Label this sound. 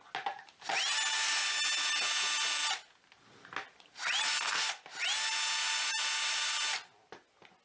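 cordless drill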